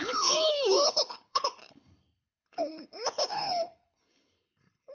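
Baby laughing: a loud, high-pitched bout of laughter in the first second or two, then a shorter bout about three seconds in.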